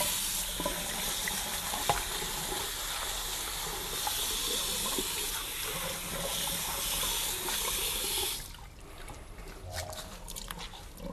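Water tap running into a small sink as a blackboard sponge is wetted under it, a steady splashing rush that stops suddenly about eight seconds in when the tap is turned off.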